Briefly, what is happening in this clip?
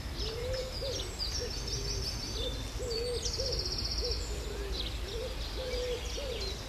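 Outdoor birdsong: a low hooting call repeated again and again.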